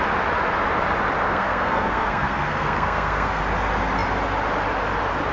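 Busy street traffic: a steady wash of vehicle engine and road noise with no single vehicle standing out.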